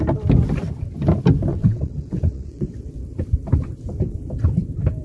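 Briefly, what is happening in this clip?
A small boat being worked through dense reeds and grass: stalks brushing and scraping along the hull, with irregular knocks and rustles over a low rumble.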